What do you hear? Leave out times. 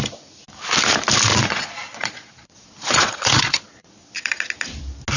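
Zipper of a hard-shell pencil case being pulled open and closed, between bouts of handling the pencils and other things inside. The sound comes as a string of short scraping bursts with brief pauses between them.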